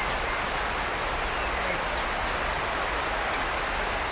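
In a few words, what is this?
insects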